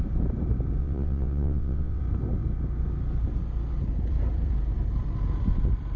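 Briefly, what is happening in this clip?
Motorcycle riding along a road: its engine running under heavy wind buffeting on the microphone.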